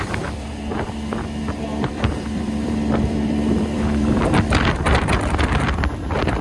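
Outboard motor on an aluminum fishing boat running at speed, a steady engine note under wind buffeting the microphone. Short thumps come more often in the second half as the hull meets the chop.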